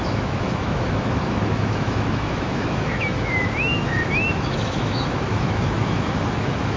P@ysage Sonore La Rochelle .
4 x DPA 4022 dans 2 x CINELA COSI & rycote ORTF . Mix 2000 AETA . edirol R4pro